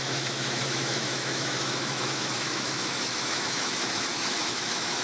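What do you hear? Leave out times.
Gravity table seed separator running while it sorts soldier beans, its fan and shaking deck making a steady rush over a low hum.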